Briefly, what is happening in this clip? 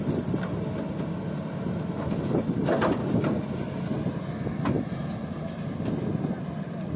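Kobelco SK200 excavator's diesel engine running under load as it swings and dumps its bucket.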